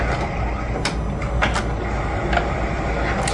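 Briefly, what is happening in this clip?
Epson FastFoto FF-680W sheet-fed photo scanner feeding prints through, quiet, with faint irregular clicks as the photos are picked and ejected.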